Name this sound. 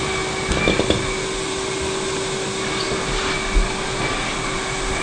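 vacuum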